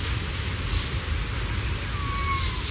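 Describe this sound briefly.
Steady high-pitched trill of crickets over a low rumble.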